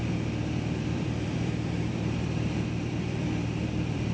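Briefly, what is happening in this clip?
Light propeller aircraft's engine droning steadily in flight, heard from inside the cabin: a constant low hum over a steady rush of airflow noise.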